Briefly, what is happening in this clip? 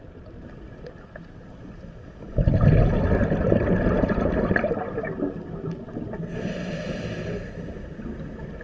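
Scuba diver breathing through a regulator underwater.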